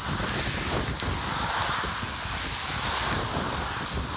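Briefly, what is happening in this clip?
Wind buffeting the microphone in a steady loud rumble, over the rush of car traffic passing alongside.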